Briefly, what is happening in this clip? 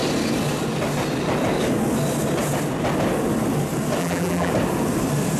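N700-series Shinkansen train pulling out past the platform end, close by.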